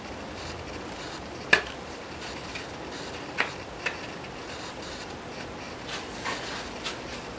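Sparse sharp clicks and light knocks of a shop-built wooden hand router plane being handled, the loudest click about one and a half seconds in. Near the end a quick run of light scrapes and taps comes as the plane is set back down on the wooden workpiece.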